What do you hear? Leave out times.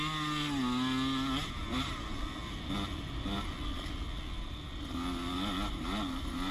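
Motocross dirt bike engine revving up and down through the gears, heard from on board over a steady rush of wind noise.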